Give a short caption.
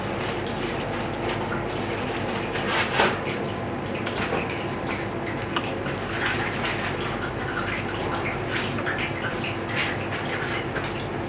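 Commercial kitchen background: a steady hum and rushing from the kitchen equipment and extraction, with scattered light knocks and scrapes.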